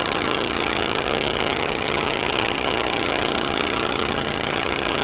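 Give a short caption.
Walk-behind tractor's single-cylinder engine running steadily under load, driving a rotary mower attachment through tall grass.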